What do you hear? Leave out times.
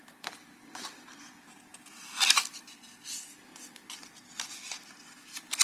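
Stiff white paper being folded and creased by hand along its dashed fold lines: irregular crisp crackles and sharp snaps as each fold is bent and pressed, with the sheet rubbing and sliding between the fingers.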